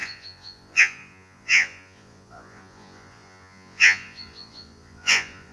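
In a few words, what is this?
jackdaw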